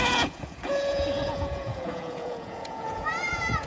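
Electric motor of a fibreglass RC catamaran running at speed, a steady whine whose pitch slowly drops as the boat pulls away. Short, high, wavering calls come in near the end.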